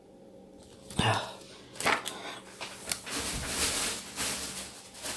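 Paper pads and crinkly packaging being handled and rustled, with a knock about half a second in as a pad is put down, then more crackling and rustling.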